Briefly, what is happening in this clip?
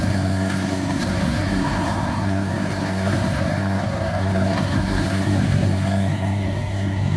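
Green Climber LV600 remote-controlled slope mower's engine running steadily under load while its flail mulching head shreds dense brush and vines.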